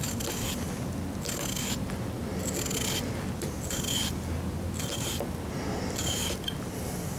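Small turning knife paring thin strips off a raw potato: a series of faint, short slicing scrapes at an irregular pace of roughly one a second.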